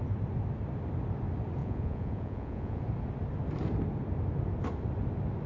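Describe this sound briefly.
Steady rumble of passing road traffic.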